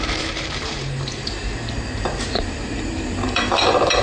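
A few light clinks and knocks of kitchen utensils and cookware around an iron karahi of heating oil, with a louder brief clatter near the end.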